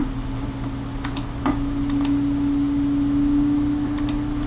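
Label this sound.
computer mouse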